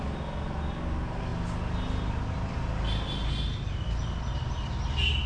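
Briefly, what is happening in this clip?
Road traffic noise from cars passing on a road, with a steady low rumble.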